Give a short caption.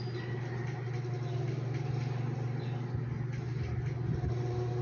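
A steady low mechanical hum, like a motor running.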